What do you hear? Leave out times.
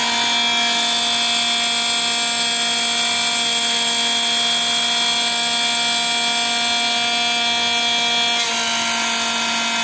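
Automatic glass-tube cutting machine running, its diamond cutting wheels cutting bundled soda-glass tubes.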